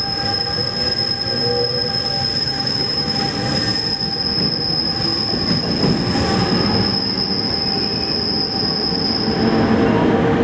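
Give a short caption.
Bombardier ALP-46A electric locomotive and Multilevel coaches moving through the station.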